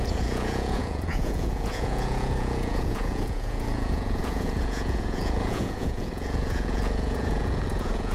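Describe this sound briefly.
Trail motorcycle running under way: a steady, loud engine drone with a deep low rumble and scattered clicks and rattles.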